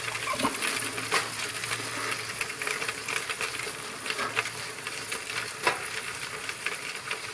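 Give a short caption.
Garlic butter sauce sizzling and crackling around chicken breasts baking in a foil-lined tray in a hot oven, a dense run of small pops over a low steady hum.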